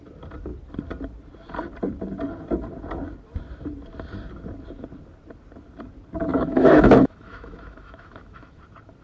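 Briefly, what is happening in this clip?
Handling noise on a wooden canoe as a tow rope is worked and an overturned duck boat rubs alongside: scattered knocks and clicks.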